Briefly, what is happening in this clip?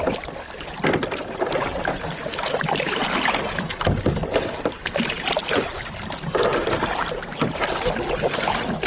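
Kayak paddling: the blades of a double-bladed paddle dip and splash into the water stroke after stroke, over a constant wash of moving water.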